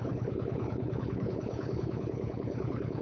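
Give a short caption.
Engine of a power sprayer's pressure pump running steadily with a fast, even throb, driving pesticide spray up through a hose and lance into mango trees.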